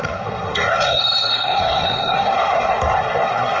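Basketball arena crowd murmur with a referee's whistle blown in one long, high blast starting about a second in. A few sharp knocks from the court.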